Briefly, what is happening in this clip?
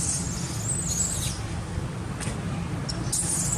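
Steady low outdoor rumble.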